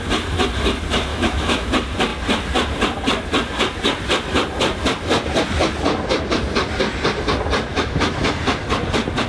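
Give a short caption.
Peppercorn A1 Pacific steam locomotive 60163 Tornado's three-cylinder exhaust beating as it pulls away with its train, the chuffs steadily quickening as it gains speed. Steam hisses under the beats.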